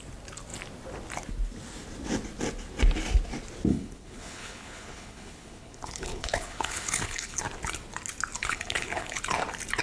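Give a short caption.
A Samoyed biting and chewing a piece of food, close to a microphone.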